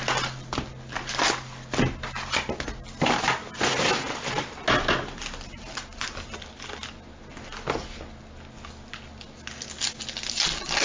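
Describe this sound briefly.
Upper Deck hockey card pack's foil wrapper crinkling and crackling as it is handled and torn open, with cards shuffled by hand. It comes in many short bursts.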